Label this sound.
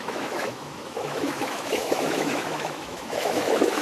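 wading water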